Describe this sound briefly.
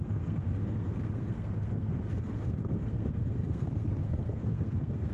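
Steady low rumble of road and wind noise from a moving car, heard from inside the car as it drives at speed.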